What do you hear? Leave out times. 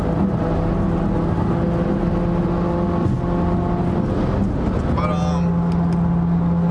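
Steady engine drone and road noise inside a car cruising at highway speed. The engine note shifts to a new steady pitch a few times.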